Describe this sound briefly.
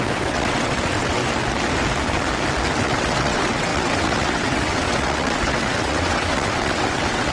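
Heavy rain falling steadily, a dense even hiss of drops hitting grass, puddles and pavement.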